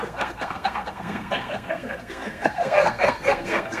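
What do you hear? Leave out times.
Audience laughing, many voices at once.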